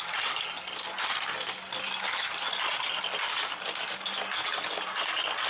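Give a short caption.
Many tiny Micro Drifters toy cars rolling on their ball-bearing undersides down a plastic gravity track.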